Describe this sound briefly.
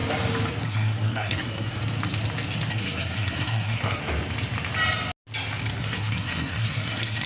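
Almond slivers, raisins, grated coconut and fennel seeds crackling and sizzling in hot desi ghee in a metal pan, stirred with a metal spoon that clicks against the pan now and then.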